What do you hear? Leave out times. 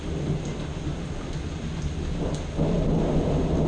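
Thunder rumbling over steady rain.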